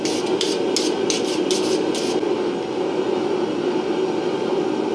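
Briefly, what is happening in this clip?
A forge running with a steady rushing noise, with three short runs of light, quick hammer taps on metal.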